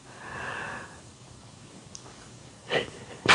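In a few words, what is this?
laughter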